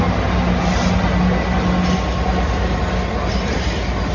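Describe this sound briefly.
Steady rumble of train noise as a Class 66 diesel freight locomotive approaches, its two-stroke V12 engine running.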